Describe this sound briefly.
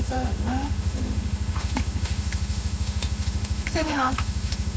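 Sliced pork sizzling in a frying pan on a portable gas stove, with a few sharp clicks of metal tongs against the pan as the meat is turned. A steady low hum runs underneath.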